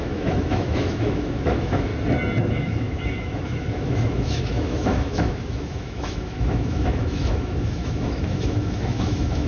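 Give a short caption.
Mizuma Railway 1000 series electric train running on the line: a steady rumble of wheels on track with repeated rail-joint clicks.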